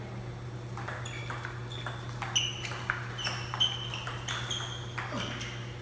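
Table tennis rally: the ball clicking sharply off paddles and the table in quick succession, from about half a second in until shortly before the end, with a steady low hum underneath.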